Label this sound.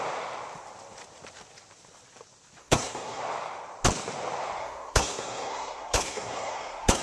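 gunshot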